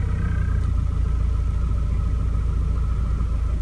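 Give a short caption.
Air-conditioning blower rushing loudly over the low idle of a 1997 Honda Accord's 1.8-litre four-cylinder engine, with the AC blowing cold.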